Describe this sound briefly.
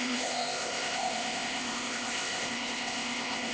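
A loud electric motor running steadily, its pitch stepping slightly a few times as if its load changes.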